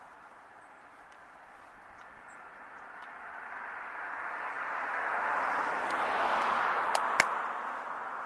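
A vehicle passing by: tyre and road noise swells over several seconds, peaks, then fades. Two sharp clicks come close together near the loudest point.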